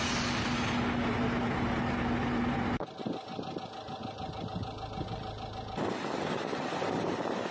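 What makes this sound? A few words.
construction machinery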